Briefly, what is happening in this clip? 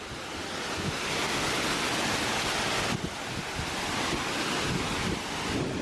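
Waterfall pouring into a shallow, rocky pool.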